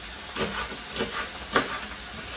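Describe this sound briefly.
Kitchen knife chopping garlic chives on a wooden cutting board.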